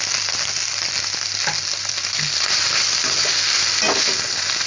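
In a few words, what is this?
stir-frying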